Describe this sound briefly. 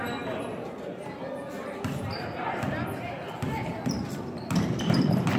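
A basketball dribbled and bouncing on a hardwood gym floor during play, amid voices of players and spectators in the echoing gymnasium.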